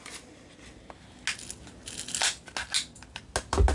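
Sharp plastic clicks and snaps as a white plastic click-measuring thyme dispenser is handled and opened up, a few single clicks then a cluster near the end with a soft low bump.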